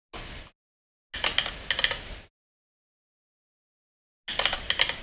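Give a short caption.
Computer keyboard typing in four short bursts of key clicks, the third and fourth longest, with dead silence between them.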